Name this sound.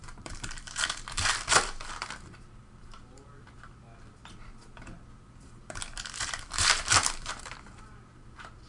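foil wrapper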